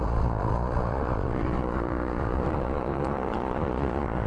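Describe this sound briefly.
Traffic passing close by on a busy road: cars and trucks going past in a steady rush of tyre and engine noise.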